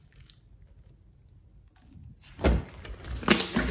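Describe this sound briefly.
Hands squeezing, folding and pressing a large slime mixed with clay and glitter: sticky squishing with many small clicks, in irregular bursts.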